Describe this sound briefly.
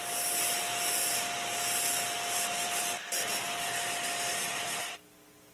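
Abrasive blast gun in a sandblasting cabinet blasting rust off a ball-peen hammer head: a loud hissing rush that surges and eases.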